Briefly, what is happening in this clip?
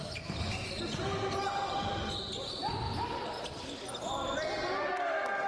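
Basketball game in a gym hall: a ball bouncing on the hardwood floor, along with indistinct players' voices and calls, all echoing in the hall.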